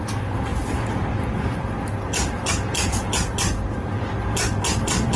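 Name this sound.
guinea pig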